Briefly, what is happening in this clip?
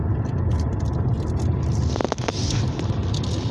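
Steady road noise inside a moving car's cabin: tyre and engine rumble at highway speed.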